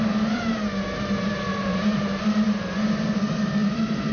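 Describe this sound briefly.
Brushless motors and propellers of a 5-inch FPV freestyle quadcopter (iFlight Nazgul Evoque) whining in flight, the pitch rising and falling constantly as the throttle changes.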